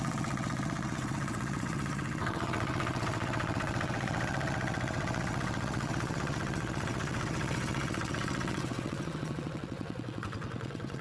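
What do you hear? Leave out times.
Kubota RD65 single-cylinder diesel engine on a two-wheel hand tractor, chugging steadily under load while the tractor plows a flooded rice paddy. Its note shifts a few times along the way.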